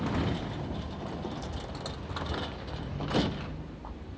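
A train rumbling past on the track, with a short, sharp clank about three and a half seconds in.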